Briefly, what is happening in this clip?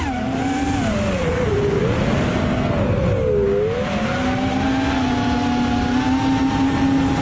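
FPV quadcopter's brushless motors whining, the pitch following the throttle.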